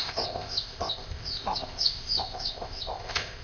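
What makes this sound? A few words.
chicken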